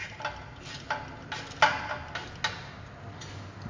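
Light, irregular metallic clicks of a hand tool snugging up the bolt of the clamp on a motorcycle exhaust pipe.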